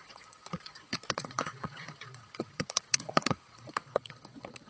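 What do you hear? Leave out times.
Irregular sharp taps and clicks close to the microphone, scattered unevenly throughout.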